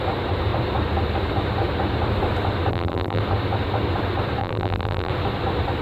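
Steady mechanical hum and noise of a running motor or machine, unchanging throughout, with a faint fast regular ticking in it.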